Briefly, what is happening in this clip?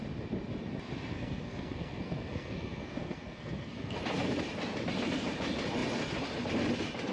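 Rajdhani Express passenger coach running on the rails, heard from the coach's open side.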